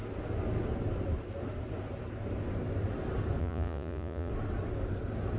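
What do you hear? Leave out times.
Steady low rumble inside a moving cable-car cabin, with quiet voices of other passengers now and then.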